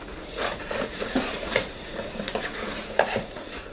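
Cardboard subscription box being handled on a table: scattered taps, scrapes and rustles, with a sharper knock about three seconds in.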